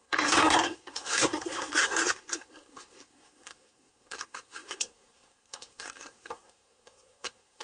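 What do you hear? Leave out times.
A PC power supply's metal case and heatsink-laden circuit board being handled and pulled apart by hand: irregular bursts of scraping, rubbing and clicking, with quiet gaps between them.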